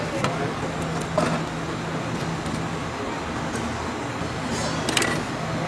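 Steady low hum and background noise from a street food stall, with a few sharp clicks and clacks from handling the food and utensils, the loudest about a second in.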